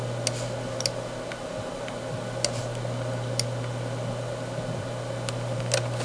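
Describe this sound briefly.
Computer mouse clicking now and then, sharp irregular clicks over a steady low electrical hum.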